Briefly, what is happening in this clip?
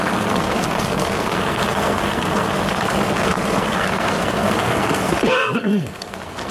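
Wind rushing over a helmet-mounted camera's microphone, mixed with tyres rolling over desert gravel, as an e-bike rides along at about 20 miles an hour.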